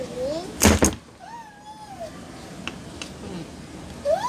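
A cat meowing three times, the last call rising higher than the others. A sharp double clack about half a second in is the loudest sound.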